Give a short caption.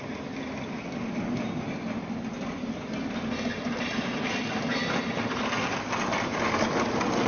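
Veneer-line factory machinery running.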